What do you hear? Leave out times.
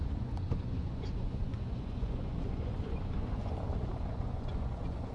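Small outboard motor of an inflatable dinghy running under way, a steady engine tone.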